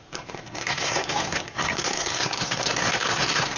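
Small plastic bags of rhinestones crinkling as they are handled. The crinkling starts about half a second in and grows louder and busier after about two seconds.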